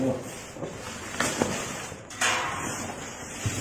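Woven plastic sack rustling and scraping as a parcel is handled and a cardboard box is pulled out of it, with a couple of sharper rustles about one and a half and two and a half seconds in.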